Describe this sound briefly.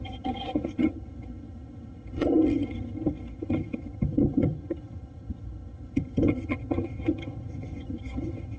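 Hands working a dirt bike's air filter out of its plastic airbox: scattered scrapes, clicks and knocks.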